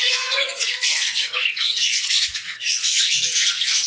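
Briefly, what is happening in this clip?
A colony of budgerigars chattering and chirping in a dense, continuous warble.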